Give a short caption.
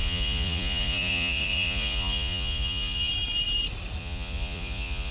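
Heavy rain and traffic noise on a flooded street, a steady hiss throughout.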